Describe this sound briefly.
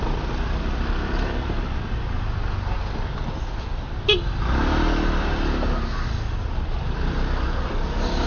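Honda SH150i scooter riding in city traffic, its engine running under a steady low rumble of wind noise, with other vehicles around.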